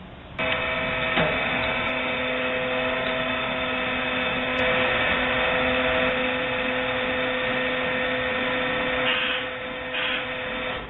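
Gallay bin blender's electric drive running with a steady multi-toned hum, switching on about half a second in and cutting off abruptly about ten and a half seconds in.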